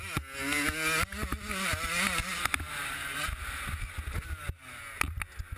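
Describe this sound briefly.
Yamaha YZ125's two-stroke single-cylinder engine revving up and dropping back again and again as the motocross bike is ridden hard around the track, heard from a helmet camera with wind buffeting the microphone.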